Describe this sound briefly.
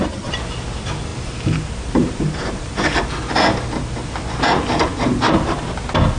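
Wooden trim pieces and bar clamps being handled against a plywood cabinet box: light wooden knocks, taps and rubbing.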